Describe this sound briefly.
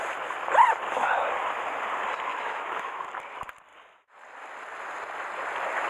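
Sea washing and swirling against the rocks of a rocky shore, a steady hiss of surf.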